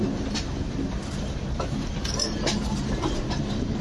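Passenger express train running on the track, heard from its open coach doorway: a steady rumble of wheels and coach, with wheels clicking irregularly over the track.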